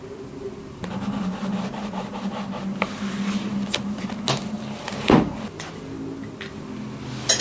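Pen writing on paper at a desk: scratching ticks in a notebook, two sharp taps about four and five seconds in, then a run of scratching and paper rustling near the end.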